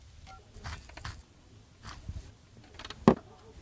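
Short clicks and knocks of metal kitchen utensils against a steak on a wooden cutting board, coming in small clusters, the loudest a sharp knock about three seconds in.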